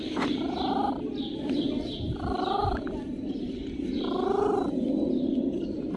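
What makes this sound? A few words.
cat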